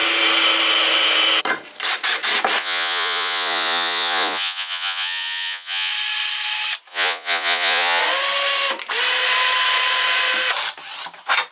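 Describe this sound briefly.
Workshop work on steel parts.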